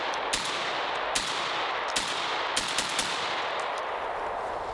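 Panzer Arms M4-style semi-automatic shotgun fired several times in fairly quick succession, the shots standing out over a continuous rushing noise.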